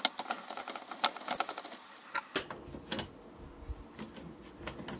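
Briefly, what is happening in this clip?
Small screwdriver working the screws out of the front panel of a Sony ST-S1 cassette deck: a scatter of faint clicks, ticks and scrapes of metal and plastic.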